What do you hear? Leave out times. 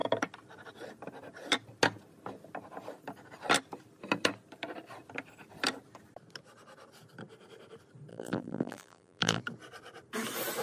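Pine boards being handled on a wooden worktable: irregular clacks and knocks of wood on wood, with short scrapes as pieces slide and are set down.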